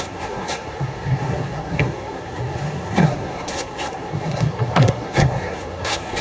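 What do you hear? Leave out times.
Footsteps on icy snow and several sharp knocks as a small sheet-metal wood stove is handled and lifted, over the steady rush of a creek.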